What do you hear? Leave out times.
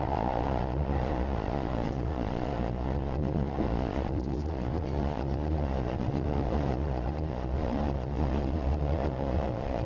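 Keisei 3700 series train running at speed through a subway tunnel, heard from inside the car: a loud, steady rumble of wheels and running gear on the track.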